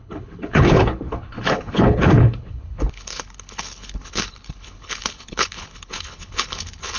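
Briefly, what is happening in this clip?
A few heavy knocks.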